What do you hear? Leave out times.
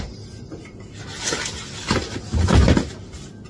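Irregular knocks and clunks of beer cans and bottles being picked up and set down on a wooden bar counter as it is cleared, a dozen or so separate bumps with short pauses between them.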